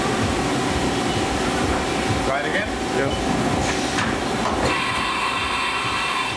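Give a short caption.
Haas VF-2SS vertical machining centre doing a tool change at reduced speed because its door is open.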